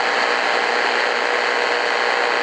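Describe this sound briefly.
Shortwave static from an Eton FR250 radio's speaker as it is tuned between stations.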